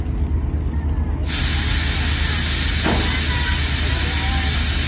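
Type 9600 steam locomotive No. 49671, restored to run on compressed air instead of steam, lets out a sudden loud hiss of escaping air about a second in, which then holds steady.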